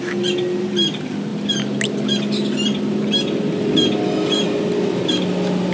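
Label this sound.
animal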